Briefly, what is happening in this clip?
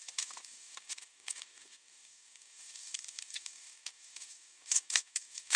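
Footsteps crunching through dry leaves and twigs, an irregular run of crackles and snaps with a few louder clusters.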